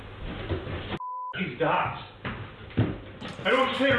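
Indistinct voices with a short single-tone censor bleep about a second in, the other sound muted for its length.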